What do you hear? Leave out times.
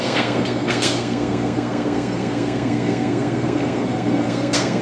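Steady low hum of running equipment, with a few light clicks and knocks scattered through it.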